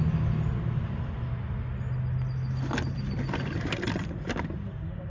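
A motor vehicle engine running with a steady low hum that drops slightly in pitch about a second in. In the second half come a few sharp clicks of plastic toys knocking together as a hand rummages in a wooden box of toys.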